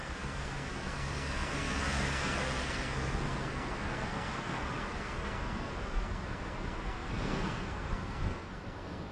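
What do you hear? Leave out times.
Road traffic: cars passing on the street over a steady low rumble.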